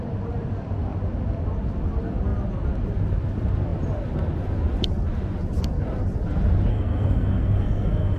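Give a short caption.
Street ambience: a steady low hum of traffic under faint, distant voices.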